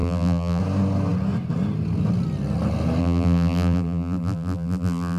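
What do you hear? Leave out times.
Several compact four-cylinder derby cars' engines running and revving, rising and falling in pitch.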